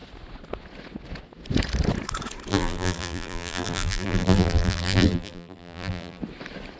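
A rider goes over the handlebars of an electric scooter and tumbles on sandy, mossy forest ground after the front wheel dug into soft sand. There is a jumble of thuds, scraping and rustling close to the camera, starting about two seconds in and lasting nearly four seconds, with quieter rustling either side.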